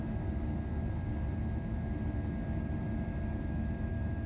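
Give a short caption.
Airbus A320 jet engines and airflow heard inside the cabin during the climb after takeoff: a loud, steady roar with a low drone and a thin high whine.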